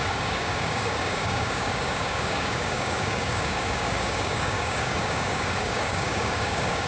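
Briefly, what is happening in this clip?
Water spilling over a low concrete weir and churning into white water below, a steady rushing noise.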